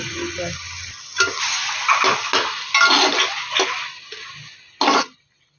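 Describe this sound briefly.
Beef mince frying in ghee in a metal pan, sizzling steadily, while a spatula scrapes and knocks against the pan as tomato paste is stirred in.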